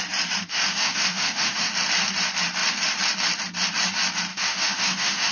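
Lego Powered Up train motor and gearing running fast in a brick-built locomotive: a loud hissing whirr with rapid, even clicking, which cuts off suddenly near the end. The owner says the loco is acting up again, a sign of a misbehaving Powered Up hub.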